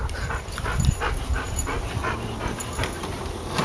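Yellow Labrador retriever panting in quick, even breaths, about four a second.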